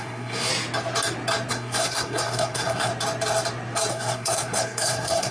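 Large steel nut being spun down a long threaded steel bolt by finger flicks: rapid, irregular clicking and rattling of metal on the threads, with a faint metallic ring in places.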